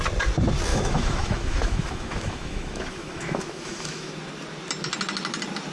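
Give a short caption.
Skis sliding over snow.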